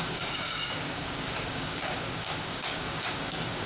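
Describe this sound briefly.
Cornflour-and-egg battered mushrooms deep-frying in hot oil, a steady sizzle, with a few sharp clicks and scrapes of a metal slotted spoon against the pan as pieces are lifted out.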